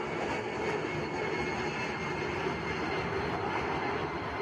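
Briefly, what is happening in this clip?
An Airbus A318's CFM56 turbofan engines at climb power as the airliner passes overhead just after takeoff. A steady loud jet noise carries a high whine that slowly falls in pitch as the aircraft moves away.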